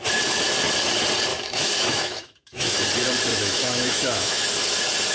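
Braun hand blender with its chopper bowl attachment running to finely chop pecans. The motor runs in pulses of a few seconds, stopping briefly just after the start and again about halfway through.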